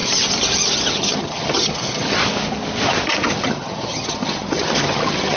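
Pole-fishing tackle and a landing net being handled on the bank: a few sharp knocks and clicks, then a splash of water near the end as water is disturbed at the front of the peg.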